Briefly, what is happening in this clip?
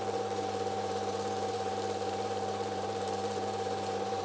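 Film projector running: a steady motor hum and mechanical whir that stays the same throughout.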